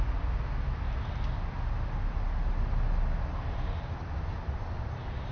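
Steady low rumble of outdoor background noise, with a faint even hiss above it and no distinct events.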